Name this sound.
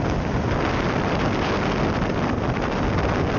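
motorcycle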